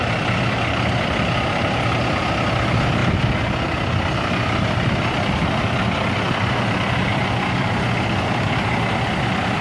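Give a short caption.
Cummins ISX 14.9-litre inline-six turbo diesel of a 2007 International 9400i semi tractor idling steadily.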